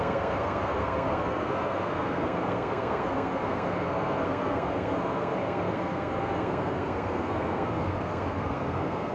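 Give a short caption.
MTR M-Train metro car running at speed, heard inside the passenger car: a steady rumble of wheels on rail with a low hum underneath.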